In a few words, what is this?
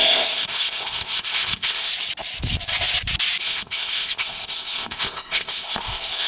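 cordless drill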